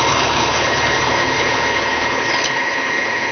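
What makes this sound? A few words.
milling machine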